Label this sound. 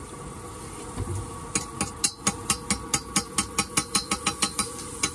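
slag hammer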